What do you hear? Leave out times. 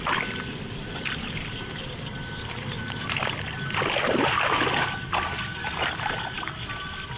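Shallow water trickling and flowing through a flooded rice-field channel, with irregular bouts of splashing and sloshing as a person wades and handles a net in the muddy water.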